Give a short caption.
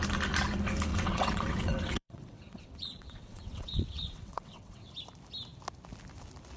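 Duckling dabbling in a bowl of water and peas: rapid wet clicking, slurping and splashing of its bill.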